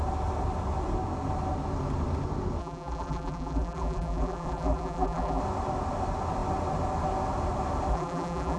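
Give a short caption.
Cockpit noise of an Embraer 175 jet airliner rolling out on the runway after landing: a steady low rumble from the wheels and engines, with a steady hum over it.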